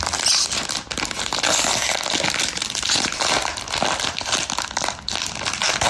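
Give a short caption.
Foil wrapper of a baseball card pack being torn open and crinkled in the hands.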